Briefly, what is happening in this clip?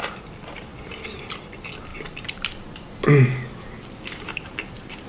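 Close-miked chewing and lip-smacking of a fried-chicken sandwich (a Chick-fil-A spicy deluxe with bacon), with many small wet mouth clicks.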